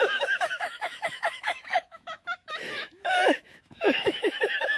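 Hearty human laughter in quick, repeated ha-ha-ha pulses, breaking off in the middle and coming back, with one louder cry a little past the halfway point.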